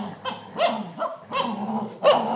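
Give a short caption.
A dachshund and a Greater Swiss Mountain Dog growling and barking in play while tugging on a toy, with many short growls and barks in quick succession.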